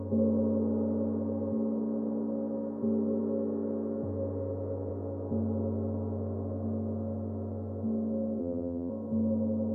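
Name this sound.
gong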